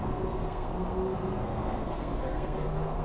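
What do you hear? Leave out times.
Automated airport people-mover train accelerating after departure.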